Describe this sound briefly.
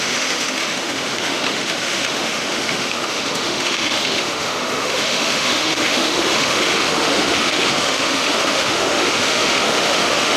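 Mountain bike tyres rolling over a gravel dirt road, a steady gritty hiss that rises and falls a little with the surface.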